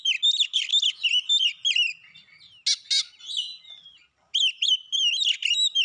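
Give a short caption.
Oriental magpie-robin singing.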